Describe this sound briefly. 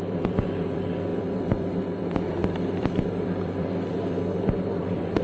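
The background of an old speech recording in a pause: a steady electrical hum with hiss, broken by scattered faint clicks.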